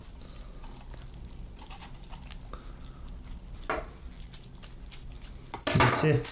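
Dry ice bubbling in 90% alcohol with a steady, fine fizzing crackle, the carbon dioxide boiling off through the cold bath. A short knock sounds about three and a half seconds in.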